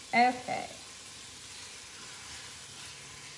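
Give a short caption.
Seasoned pork chops sizzling as they sear in the hot stainless steel bowl of a Pampered Chef Quick Cooker electric pressure cooker on its sear setting.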